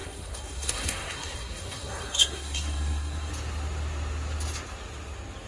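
Budgerigars in an aviary: a few short high chirps, near the start and again about two seconds in, with wing flutter as birds shift perches. Under them runs a low rumble, loudest from about two to four and a half seconds in.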